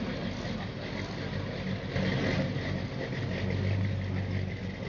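Ford F100 street-machine pickup's engine running as the truck drives slowly past and away, with a steady low engine note that grows stronger about halfway through.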